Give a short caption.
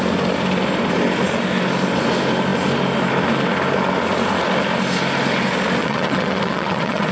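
Bell 412HP helicopter running at ground idle, its twin turboshaft engines and turning main rotor giving a loud, steady hum.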